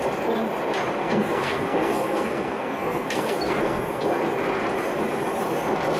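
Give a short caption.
Running noise at the coupled ends of two old KiHa 28 and KiHa 52 diesel railcars under way: the steel diamond-plate gangway plates rattle and clank against each other over steady wheel and rail noise.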